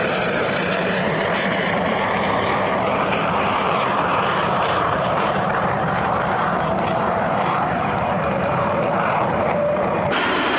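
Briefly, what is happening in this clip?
Aermacchi MB-339 jet trainers of an aerobatic formation flying by: loud, steady jet noise.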